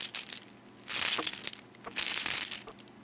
Key Rattle: Metal clanging. Recorded with the WinCret microphone forthe purpose of being used in games.